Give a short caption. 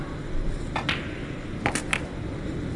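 A snooker shot.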